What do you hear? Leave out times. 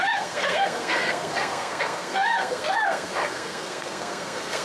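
Newborn kittens mewing.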